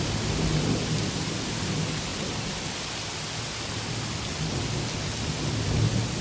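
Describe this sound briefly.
Heavy rain pouring steadily.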